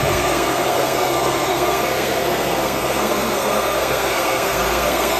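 Steady rushing machine noise of a CNC router with a vacuum table running, with a faint thin whine coming in shortly after the start.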